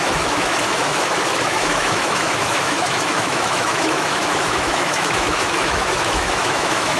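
Shallow stream water running steadily over rocks, heard close up.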